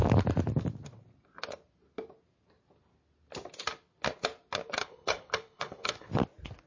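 Robosapien toy robot's motors and plastic gearboxes running in factory test mode: a short clattering run of rapid clicks, then after a pause a string of irregular sharp clicks and clacks, about two or three a second.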